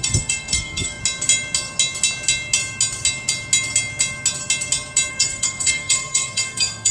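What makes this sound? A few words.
crossing bell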